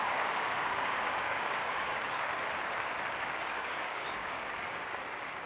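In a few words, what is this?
applause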